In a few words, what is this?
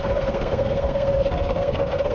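steam locomotive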